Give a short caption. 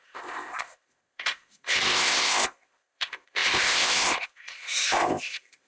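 Small magnetic balls rattling and scraping against each other as they are handled and snapped together.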